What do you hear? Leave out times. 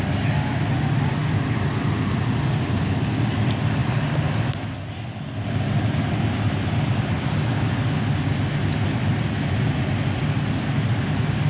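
Steady low rumble of an idling fire engine's diesel.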